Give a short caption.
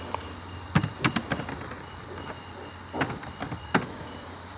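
Computer keyboard keystrokes.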